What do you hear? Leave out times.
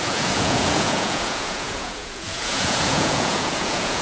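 Small sea waves washing in on a fine pebble shore.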